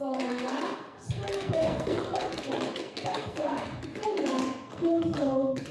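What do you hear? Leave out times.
Several dancers' tap shoes striking the studio floor through a tap combination: quick, uneven clusters of taps and stamps. A woman's voice calls the steps over them.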